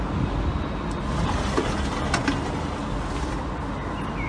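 Low, steady outdoor rumble of road traffic, with a few faint clicks as a window is unlatched and swung open.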